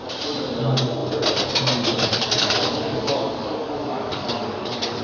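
Murmured voices in a room, with a quick run of rapid clicks about a second in and a few single clicks later.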